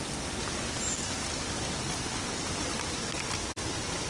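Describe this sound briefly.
Steady light rain hissing.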